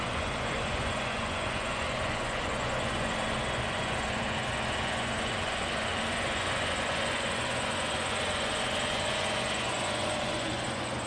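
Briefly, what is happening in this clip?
Engines of several vintage tractors running steadily as they drive past one after another in a slow procession.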